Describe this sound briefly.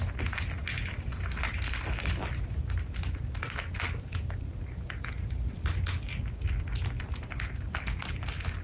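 Baby rabbits eating pellets and hay: faint, irregular crunching and crackling of small bites and chewing.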